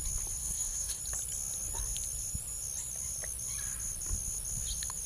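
Steady high-pitched insect drone in a summer yard, with a few faint short chirps or ticks scattered through it over a low rumble.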